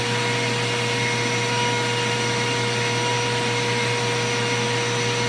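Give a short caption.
An electric motor running steadily, a whine over a rush of air, from the router table's dust-collection vacuum or router.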